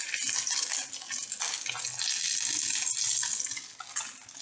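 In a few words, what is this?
frying fish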